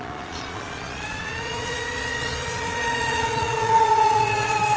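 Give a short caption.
Electrafun XP model plane's Moxie 3500kv brushless motor and 4.5 x 4.5 propeller whining in flight.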